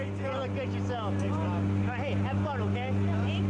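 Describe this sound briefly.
Aircraft engines droning steadily inside the cabin of a skydiving jump plane, with people's voices raised over the noise.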